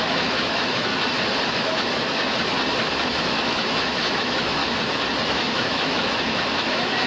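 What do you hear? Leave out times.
Heidelberg SORMZ two-colour offset printing press running steadily, a continuous rhythmic mechanical clatter of its sheet feed and rollers.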